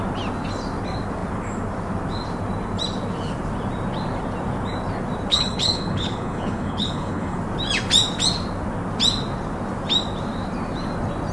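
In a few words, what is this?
bird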